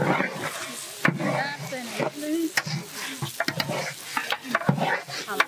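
Raw polao rice and whole spices being stirred with a wooden spatula in a large aluminium pot: grainy scraping, with many sharp knocks of the spatula against the metal.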